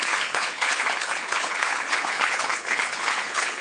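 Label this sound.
audience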